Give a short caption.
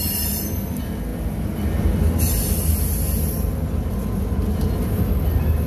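Canadian National diesel freight locomotives passing a road crossing.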